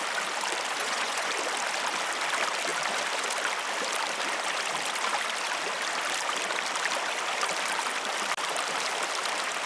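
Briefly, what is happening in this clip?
Steady flowing water like a small stream, an even hiss that does not change.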